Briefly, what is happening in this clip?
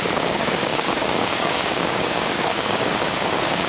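Steady, even hiss of rain falling on leaves and forest undergrowth.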